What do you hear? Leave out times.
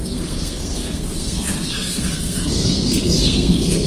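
Many small birds chirping over a steady low background noise.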